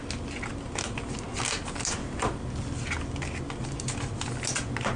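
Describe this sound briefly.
A stack of Panini Mosaic football cards being flipped through and squared up by hand: light, scattered clicks and snaps of card edges.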